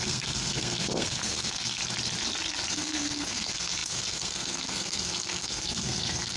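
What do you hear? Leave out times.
Pork steak slices sizzling as they fry in oil in a pan, the sizzle slowly easing off.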